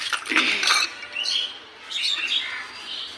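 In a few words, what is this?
toothbrush scrubbing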